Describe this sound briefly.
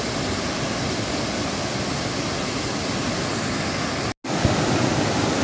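Waterfall plunging into a rock pool: a steady rushing of falling water.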